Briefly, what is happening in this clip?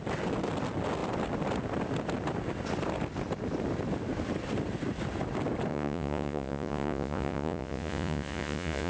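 CN freight train's covered hopper and tank cars rolling past close by: a steady, loud rumble of steel wheels on rail, with scattered clicks.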